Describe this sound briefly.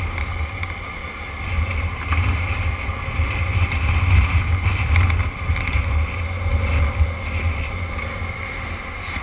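Motorcycle riding along a gravel road, its engine and tyre noise mixed with wind buffeting the microphone.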